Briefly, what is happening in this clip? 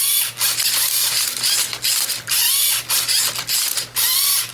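Lego Mindstorms EV3 MindCuber robot solving a Rubik's Cube.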